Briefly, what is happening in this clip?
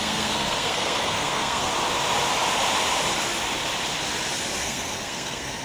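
City street traffic on a wet road: a steady hiss of tyres and engines that swells as vehicles pass.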